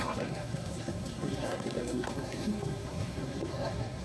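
Live kabaddi match sound: shouting voices, one of them holding a steady, repeated call like a raider's "kabaddi" chant, with a few sharp slaps or claps. The sharpest slap comes a little past halfway.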